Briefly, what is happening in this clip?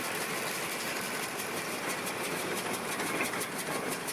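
Tractor engine running steadily with the hitched New Holland 648 round baler's machinery turning over.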